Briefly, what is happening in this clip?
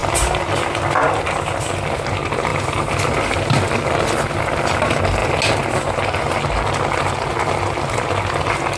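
Plastic spice bottle shaken over raw chicken in a cooking pot.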